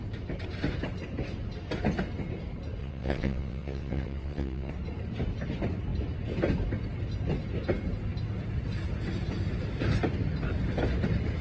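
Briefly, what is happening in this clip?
Train rolling on the rails, wheels clicking repeatedly over rail joints.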